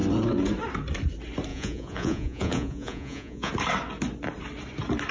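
Shetland Sheepdog puppy growling in play as it tugs on a pajama leg, loudest for about a second near the start, then quieter with scattered sharp clicks and taps.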